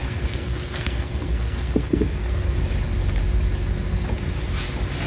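Akara (black-eyed bean fritters) deep-frying in hot oil: a faint steady sizzle with scattered small crackles, over a steady low hum.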